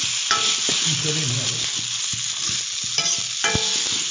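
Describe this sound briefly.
Sliced onions frying in hot oil in a metal wok, sizzling steadily while a steel ladle stirs them.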